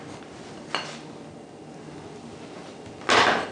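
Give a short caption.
Kitchenware being handled on a wooden worktop: five short knocks and clinks.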